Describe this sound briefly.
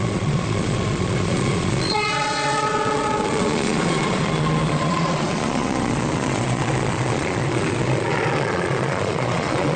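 Diesel locomotive hauling a passenger train running close by, its engine loud and steady with rail noise.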